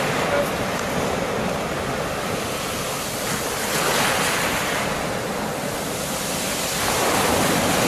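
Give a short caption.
Rough sea waves breaking on the shore, the surf surging and easing back again and again.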